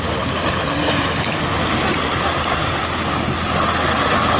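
Small sea waves washing in and splashing against shoreline rocks, with wind buffeting the microphone.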